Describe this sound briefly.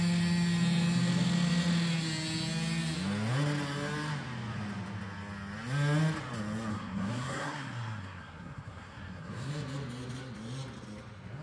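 Off-road dirt bike engine revved in repeated short blips, its pitch rising and falling again and again.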